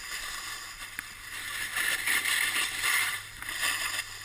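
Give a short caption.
Snowboard sliding and carving down a snow slope: a steady scraping hiss of the board on the snow that swells louder at times.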